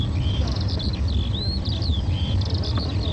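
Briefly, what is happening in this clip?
Small birds chirping in quick, repeated arched calls, over a steady low rumble.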